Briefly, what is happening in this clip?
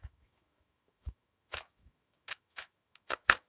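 LEGO Spike building parts being handled and rummaged through by hand: four bursts of rustling plastic noise with scattered clicks between them.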